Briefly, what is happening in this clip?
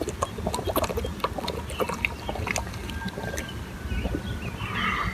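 A man drinking water from a thin plastic bottle: soft gulps and the slosh of water, with many small crackles from the plastic as he tips the bottle up to drain it.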